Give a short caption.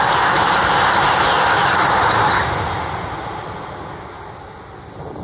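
E5 series Shinkansen passing at high speed.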